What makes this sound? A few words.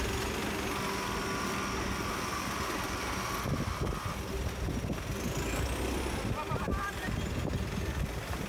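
minibus engine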